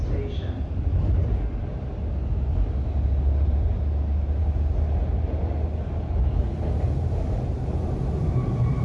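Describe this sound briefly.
TTC T1 subway car running through a tunnel, heard from inside the car, with a steady rumble of wheels on track.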